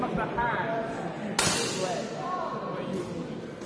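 A single sharp clash of steel training longswords about one and a half seconds in, ringing briefly in the large hall, with chatter underneath.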